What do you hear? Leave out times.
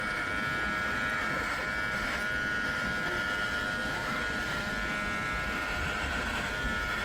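Electric shaver buzzing steadily against the face.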